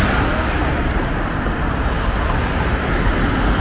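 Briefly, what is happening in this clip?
City street traffic.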